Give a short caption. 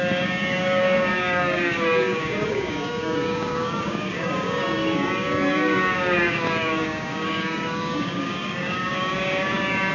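A control-line stunt model's two-stroke glow engine, a Fox .35, running faint and steady. Its pitch rises and falls over and over as the plane circles on its lines.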